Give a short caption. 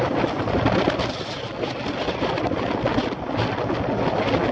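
Loud wind noise buffeting the microphone of a camera riding along on a road bike at about 26 to 27 mph, an uneven rushing noise that gusts and flutters constantly.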